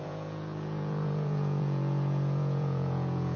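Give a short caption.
Yamaha Exciter 135 single-cylinder four-stroke, bored to 62 mm and fitted with an FCR 28 carburettor and AHM exhaust, running at raised revs.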